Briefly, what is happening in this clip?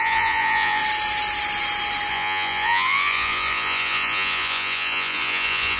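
Xiaomi Mijia handheld cordless vacuum cleaner switched on.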